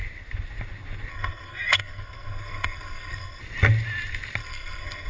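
Mountain bike rolling fast over a rough dirt trail: a steady rumble of tyres on the ground, with sharp knocks from bumps about two seconds in and again near four seconds.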